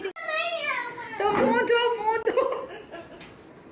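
A young girl's high-pitched voice calling out and talking briefly, the pitch sliding down at the start.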